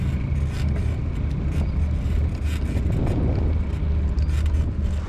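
Steady low rumble of wind buffeting a handlebar-mounted camera's microphone while a bicycle rolls along an asphalt street, with tyre and road noise underneath.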